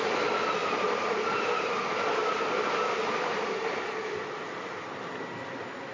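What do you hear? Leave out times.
Two coupled GWR Class 387 Electrostar electric multiple units running past on the main line.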